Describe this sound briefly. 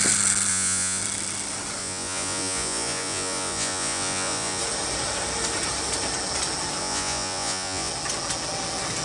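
Märklin H0 model trains running on metal M-track: a steady whir of small motors and gears and wheels on the rails, over a steady low hum.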